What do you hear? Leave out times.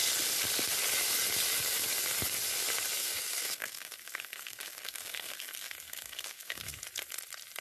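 Curry leaves sizzling and spitting in hot oil in a metal kadai, with a wooden spatula stirring and scraping the pan.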